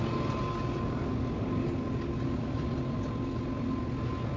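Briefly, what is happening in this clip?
Asphalt mixing plant machinery running: a loud, steady mechanical noise with several steady humming tones.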